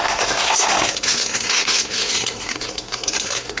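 A clear plastic parts bag crinkling as it is handled: a dense run of quick crackles, loudest in the first second and easing off after.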